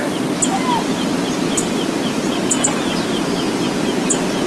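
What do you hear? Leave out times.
Outdoor wind-and-water ambience: a steady rush of wind and choppy lake water, with faint bird calls and scattered short, sharp high ticks.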